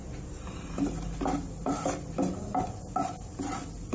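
Wooden spatula stirring cashews frying in ghee in a granite-coated kadai: a run of scrapes and knocks against the pan, roughly two a second, over a faint sizzle of the ghee.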